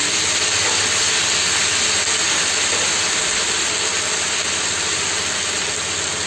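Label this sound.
frying pan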